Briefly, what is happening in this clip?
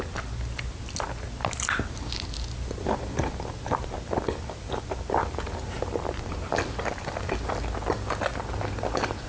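Close-miked chewing of soft, sticky glutinous rice cake (chapssaltteok), with wet mouth smacks and scattered sharp clicks at an uneven pace.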